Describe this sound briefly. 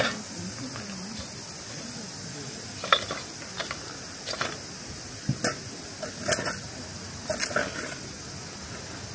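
Metal tongs setting lumps of charcoal into a ceramic shichirin charcoal brazier.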